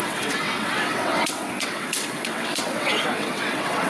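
Five sharp clicks or knocks in quick succession, about three a second, in the middle of a faint, steady outdoor background.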